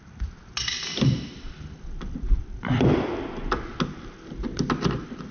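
Hard plastic and metal clicks, knocks and scrapes from a 2005 Volkswagen Beetle's exterior door handle and lock cylinder being pushed and worked loose from the door by hand. A scraping rush comes about half a second in, a louder scrape about three seconds in, then a run of sharp clicks.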